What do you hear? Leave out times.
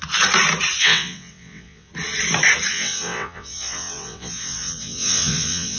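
Origami paper rustling as it is folded by hand, with fingers rubbing along the creases to press them flat, in irregular scrapes and a few sharp clicks.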